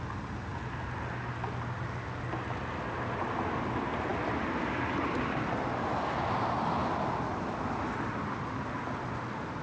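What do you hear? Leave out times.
Steady rush of passing motor vehicles.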